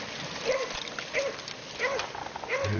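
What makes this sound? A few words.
dog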